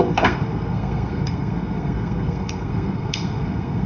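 Cooked crab leg shells being picked apart by hand: scattered sharp clicks and snaps of shell, a few seconds apart.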